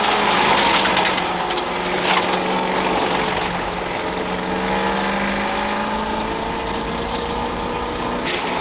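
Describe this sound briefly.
Land Rover Discovery 1's Rover V8 engine heard from inside the cabin, driving steadily over gravel.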